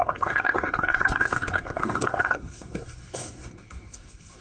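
Gurgling bubbling from air being blown through a straw into a tub of soapy paint, building a foam of bubbles. It runs for about two and a half seconds, then stops, and a couple of light taps follow.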